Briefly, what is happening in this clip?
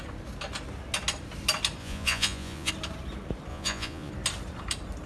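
Irregular sharp metallic clicks and clinks of hand tools and parts being worked on a Massey Ferguson 385 tractor engine under assembly, over a low background hum.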